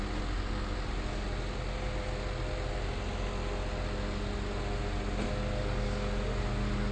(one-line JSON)
{"date": "2011-06-17 11:27:00", "description": "Brussels, Place de Moscou, Real Democracy Now Camp, unmounting the camp.", "latitude": "50.83", "longitude": "4.35", "altitude": "46", "timezone": "Europe/Brussels"}